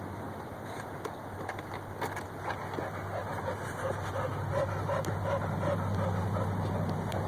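A dog panting with short, repeated whimpers during a breeding tie. The sound drops out completely for a moment near the end.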